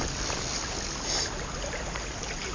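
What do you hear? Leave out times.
Steady rush of river current flowing over a rocky riffle around a wading angler.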